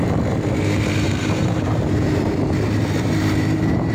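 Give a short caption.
Motorcycle engine running steadily while riding, heard from on the bike, with wind rushing over the microphone.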